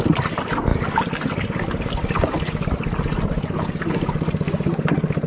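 Wooden outrigger banca under way: a small boat engine running steadily with quick, even pulses, and water washing along the hull.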